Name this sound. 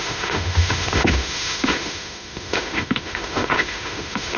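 footsteps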